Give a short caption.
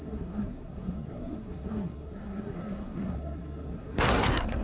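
Steady low rumble and engine drone of a diesel railcar under way, heard from on board.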